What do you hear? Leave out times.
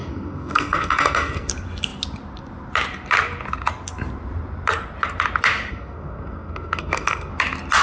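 AA batteries clicking and rattling as they are pushed into a TI-89 graphing calculator's plastic battery compartment against its spring contacts, with the plastic case knocked about in the hands.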